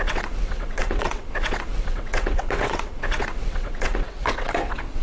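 Plastic medication packaging handled: light crinkling with scattered small clicks of the clear blister tray and its contents.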